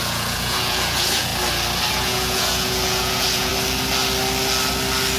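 Motor-driven forage chopper running steadily while corn stalks are fed into it and chopped for silage, with a low pulsing about five times a second from about halfway in.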